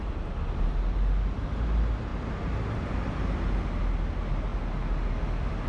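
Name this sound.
traffic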